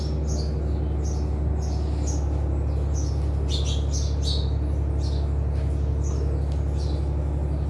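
Small birds chirping in short, high calls, over and over, above a steady low hum.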